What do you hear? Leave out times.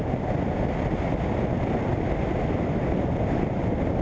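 Steady wind rush over the microphone on a moving BMW F800GS motorcycle, with the bike's running noise underneath. The sound stays even and muffled throughout.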